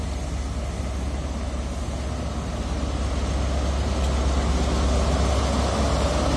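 InterCity 125 high-speed train passing on the rails: the coaches rumble by and the deep drone of the Class 43 diesel power car's engine grows louder as the power car draws level.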